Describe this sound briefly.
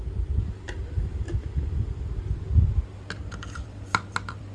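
Plastic tumbler, lid and figure topper being handled: dull knocks and thumps.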